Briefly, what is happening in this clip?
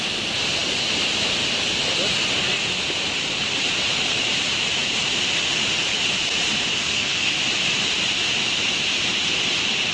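Creek water rushing steadily down rock cascades into churning pools, an even hiss.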